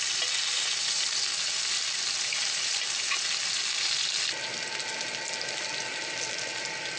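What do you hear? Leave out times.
Pieces of meat sizzling in hot oil in a shallow pan, a steady hiss.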